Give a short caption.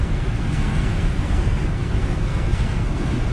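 Steady rumbling running noise inside the cab of an Amtrak passenger train at speed, mixed with the roar of a double-stack container train passing close on the next track.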